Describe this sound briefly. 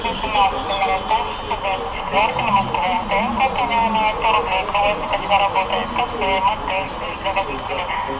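A flock of birds calling and chattering continuously, with many wavering, overlapping calls.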